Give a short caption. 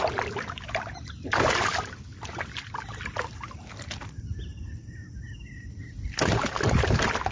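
Irregular splashes and sloshing in shallow, muddy paddy water as hands grope in the mud and a caught catfish moves in the water, some splashes sharp and loud, others brief and soft.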